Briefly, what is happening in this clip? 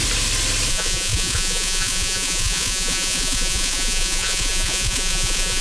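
Chopped onion, bell pepper and celery sizzling steadily in hot bacon fat in a stainless steel pot, with a few faint crackles.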